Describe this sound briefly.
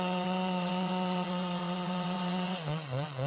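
Two-stroke chainsaw revved to full throttle and cutting into larch wood, its pitch sagging and recovering under load.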